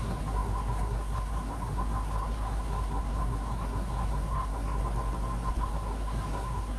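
Steady, unchanging low hum with a thin high whine over it, like a motor or electrical hum.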